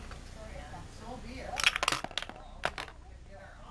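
A spent flash bulb ejected from a flash gun: a quick cluster of sharp metallic clicks and clinks about two seconds in, then one more click shortly after.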